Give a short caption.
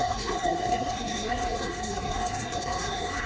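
Many sheep bells clanking together continuously as a large flock is driven along, with a steady jangle of overlapping ringing tones.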